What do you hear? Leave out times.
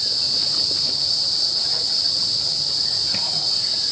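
Insect chorus: a steady, high-pitched drone that does not let up.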